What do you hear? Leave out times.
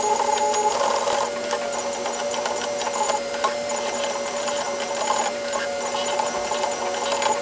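M3D Micro desktop 3D printer printing.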